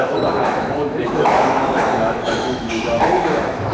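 Squash rally: the ball hit by rackets and striking the court walls, several sharp knocks a second or so apart, echoing in the court. Voices run underneath.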